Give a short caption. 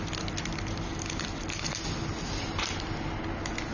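Chocolate-bar wrapper and its inner foil being torn open and unfolded by hand.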